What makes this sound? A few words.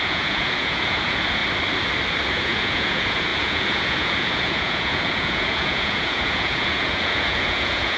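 creek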